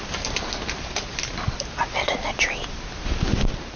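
Soft whispering with light clicks and rustles, and one sharp knock about three and a half seconds in.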